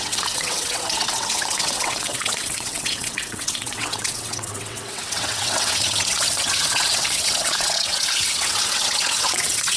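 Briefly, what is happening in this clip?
Tap water running and splashing onto food being rinsed by hand, first cut taro stems in a bamboo basket, later raw chicken in a metal pot.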